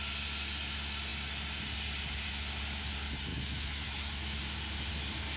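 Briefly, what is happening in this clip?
Machinery of a sludge-cleaning robot running steadily: a constant low hum under a loud hiss.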